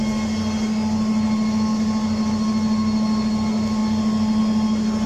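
A steady mechanical hum with a low steady tone and a slight regular pulse, from a machine running continuously.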